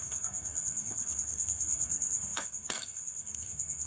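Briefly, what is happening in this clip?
Crickets chirping in a steady, fast, evenly pulsing high trill.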